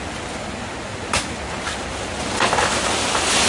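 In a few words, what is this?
knock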